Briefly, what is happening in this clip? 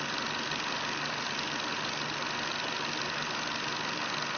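Steady engine noise of armoured vehicles driving past, heard as an even, unchanging din over the hiss of an old film soundtrack.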